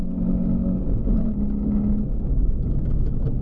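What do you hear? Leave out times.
Volvo 244 rally car's four-cylinder engine, heard from inside the cabin, driven hard on a gravel stage: its note climbs and drops again and again as the driver shifts and lifts, over a steady road rumble.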